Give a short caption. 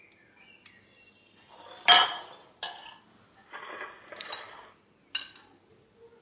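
A few sharp clinks and knocks of a ceramic plate and fluted metal tart tins being handled on a stone counter.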